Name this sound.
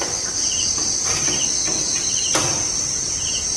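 cricket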